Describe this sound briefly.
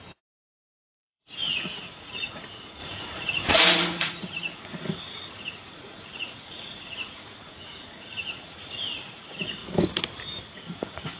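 Air rifle shots.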